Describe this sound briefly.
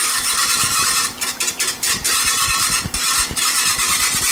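Metal wire whisk scraping and swishing against the bottom of a cast iron skillet as two eggs are whisked in it: a fast, continuous rasping scrape with a few short breaks.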